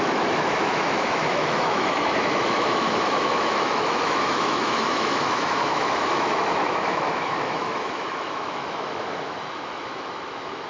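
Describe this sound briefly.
An electric train running past on the tracks below.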